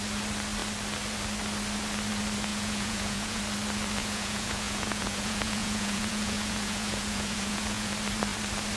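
Steady hiss with a low, even hum under it: the background noise of an old film soundtrack, with a couple of faint clicks in the second half.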